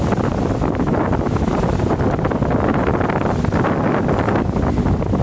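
Steady wind buffeting the microphone on a boat moving through choppy water, with the rush of water and waves around the hull.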